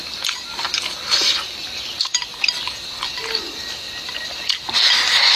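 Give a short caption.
Close-up eating sounds: chewing with scattered sharp clicks.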